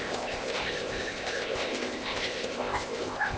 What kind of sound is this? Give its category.
Soundscapes > Nature